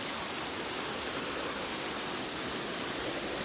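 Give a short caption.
Waterfall and its stream rushing, a steady, even roar of water with no breaks.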